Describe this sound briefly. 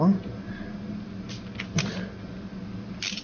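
Ratchet and socket tightening the rocker cover bolts on a Land Rover TD5 engine: irregular sharp metallic clicks and taps of the tool on the bolts, the cover bolts being brought to even tension over a rubber gasket.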